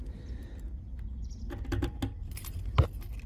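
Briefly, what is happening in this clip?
A bunch of keys on a ring jangling, with a few sharp clicks as a key is fitted into a motorcycle's ignition switch.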